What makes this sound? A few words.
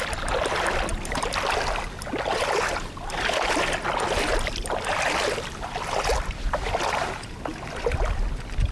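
water splashing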